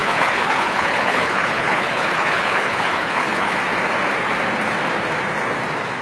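Audience applauding: dense, even clapping that slowly dies down.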